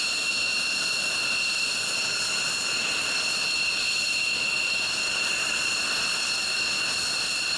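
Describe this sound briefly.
F-16 fighter's turbofan engine running at ground idle, a steady high-pitched jet whine with several held tones over a rushing hiss, unchanged throughout.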